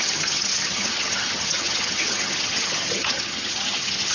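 Floured chicken pieces frying in olive oil over a high flame: a steady sizzle with small scattered crackles, and one sharp click about three seconds in.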